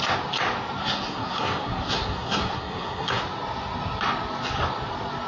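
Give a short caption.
Kitchen knife chopping green bell pepper on a plastic cutting board.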